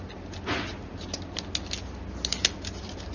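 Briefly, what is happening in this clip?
Light clicks and rustles of a plastic earbud charging case being handled and its protective wrap and clear film peeled off, in scattered bursts. A faint low hum runs underneath.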